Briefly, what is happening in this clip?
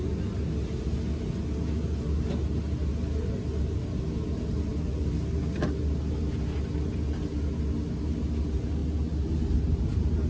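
Steady low rumble of a working street-food kitchen, with a few light clicks.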